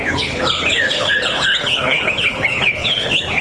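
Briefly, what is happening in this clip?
Many caged songbirds singing at once, a dense, unbroken chorus of rapid chirps and trills from a songbird-singing contest.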